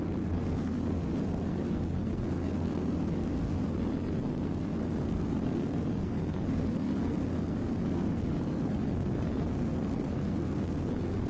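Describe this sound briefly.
Steady, loud drone of a de Havilland Canada DHC-6 Twin Otter's two Pratt & Whitney Canada PT6A turboprop engines and propellers, heard from on board in flight, with a faint high whine over the low drone.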